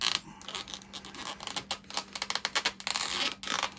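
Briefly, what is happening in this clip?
Rubber parts of a large X-Plus Godzilla figure rubbing, scraping and creaking in irregular quick bursts as the tail is forced by hand into the socket in the body. The soft rubber is stiff and binding, so it goes in only with hard pushing and friction.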